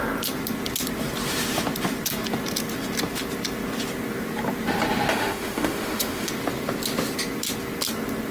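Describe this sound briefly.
Scattered small metallic clicks and taps from a brass mortise lock cylinder and its key being handled and turned while the plug is worked out of the housing.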